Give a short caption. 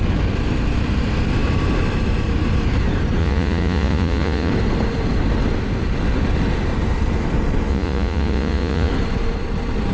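KTM 1290 Super Adventure S's V-twin engine accelerating through the gears.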